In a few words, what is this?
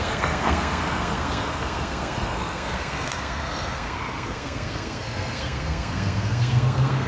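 traffic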